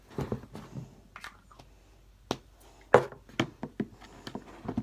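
Scattered light taps and knocks of a utensil and hands working shaving cream and glue slime in a plastic tub, with one sharp knock about three seconds in.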